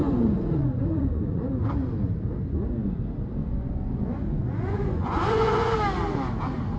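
A large pack of motorcycles running together, many engine notes rising and falling as riders rev and pull away. One louder, brighter rev about five seconds in.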